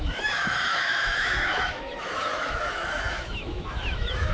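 Crated young chickens calling: two loud, drawn-out calls of about a second and a half each, then a rush of short, high, falling peeps from chicks near the end.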